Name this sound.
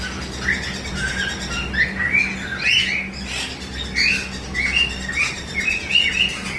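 parrot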